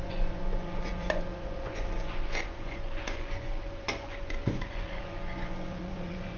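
Metal fork clinking and scraping against a tin can as food is picked out of it: a handful of short sharp clicks spread over a low steady hum.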